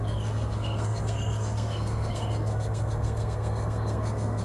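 A knife blade cutting into a green willow twig, a faint rapid scratching, over a steady low hum, with a few faint bird chirps.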